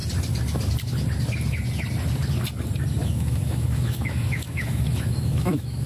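Birds chirping and squawking outdoors, with short calls scattered through and one falling call about five and a half seconds in, over a steady low rumble.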